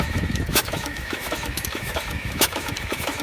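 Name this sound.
diesel engine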